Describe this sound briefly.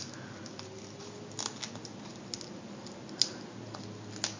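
Male Eclectus parrot chewing on a toy ring and rope tassel with its beak.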